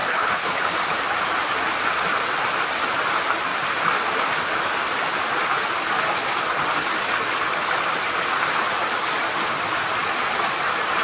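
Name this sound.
stream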